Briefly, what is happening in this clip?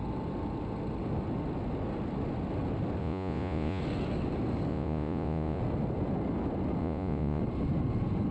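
Motorcycle engine running under way, with a steady wavering whine and wind rushing over the microphone.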